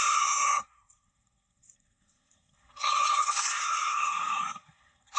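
Nigerian Dwarf goat bleating in a weird-sounding, high-pitched voice: a short call near the start, a long wavering call about two and a half seconds in, and another beginning just before the end.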